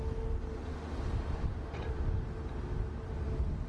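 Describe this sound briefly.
Large crawler bulldozer at work: the diesel engine runs with a low rumble and a steady whine, and sharp metal clanks come at scattered moments, in small clusters.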